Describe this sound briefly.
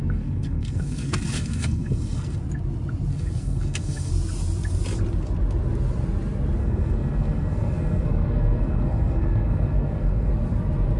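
Steady low rumble of a moving car heard from inside the cabin: engine and tyre noise on the road, with a few brief hisses over it.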